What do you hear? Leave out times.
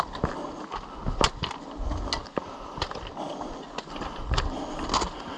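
Footsteps on loose stones and gravel: an irregular run of crunches and sharp clicks.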